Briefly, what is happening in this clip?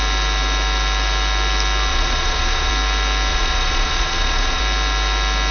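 Steady electrical mains hum on a microphone or audio line, a buzz made of many evenly spaced overtones that holds unchanged.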